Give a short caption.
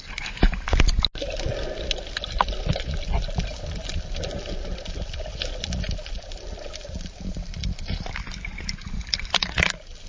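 Muffled water noise heard through an action camera's waterproof housing held underwater: a low rumble of moving water against the housing, with many small clicks and a few sharp knocks.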